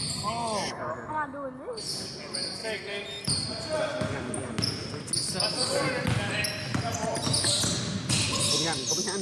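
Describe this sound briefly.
Basketball game on a hardwood gym court: the ball bouncing as it is dribbled, sneakers squeaking, and players' voices calling out, echoing in the large hall.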